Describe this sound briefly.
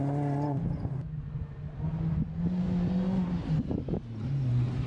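Rally car engine at full effort, its note climbing and dropping again and again through gear changes and lifts.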